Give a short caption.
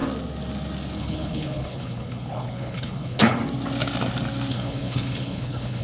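Hitachi hydraulic excavator's diesel engine running steadily, its note shifting as the bucket works through brush, roots and mud. About a dozen sharp cracks and knocks cut through the engine sound.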